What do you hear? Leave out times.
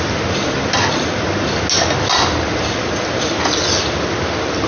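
Stainless-steel kitchenware clinking and rubbing as jaggery syrup is poured from a steel bowl into a steel mesh strainer, with a few sharp clinks.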